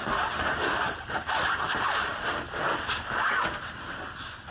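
Scattered soft scrapes and clicks as a Labrador puppy shifts and settles on a raised fabric-covered dog cot.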